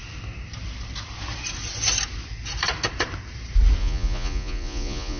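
Handling noise from a phone moved around an engine bay: scattered light clicks and rustling, with a dull thump about four seconds in.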